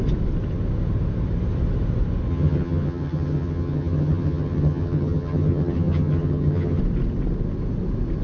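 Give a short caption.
Steady in-cabin driving noise of a Subaru Legacy BH5 wagon (2.0-litre flat-four) cruising: low engine hum mixed with tyre and road rumble.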